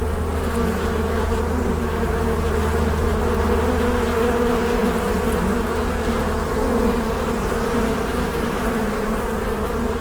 Friedhof Columbiadamm, Berlin - busy bee hive
late summer afternoon, busy bee hive at graveyard Friedhof Columbiadamm, Berlin
Some bees are investigating the wind screen closely.
(Sony PCM D50, Primo EM172)